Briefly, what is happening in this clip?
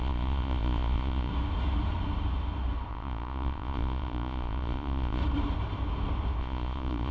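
Motorcycle riding along a city street: a steady low engine rumble with wind and road noise.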